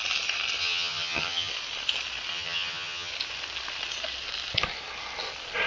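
Food sizzling and spitting in a foil packet over a small campfire of twigs, a steady hiss with fine crackles, and one sharp click near the end.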